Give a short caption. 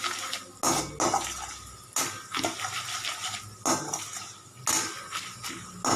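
A slotted spatula stirring peanuts, dals and dried chillies frying in oil in a steel kadai.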